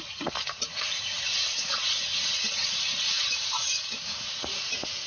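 Whole prawns sizzling in hot oil in an aluminium kadai, with a metal spatula scraping and clicking against the pan as they are stirred.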